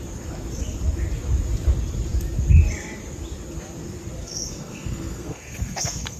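Outdoor ambience: a faint steady high insect trill with a few scattered bird chirps over a low rumble on the microphone, and a soft bump about three seconds in.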